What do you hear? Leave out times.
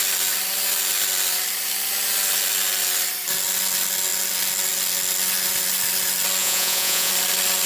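Handheld rotary polisher spinning a foam polishing pad against a steel hammer head: a steady motor whine over a rubbing hiss.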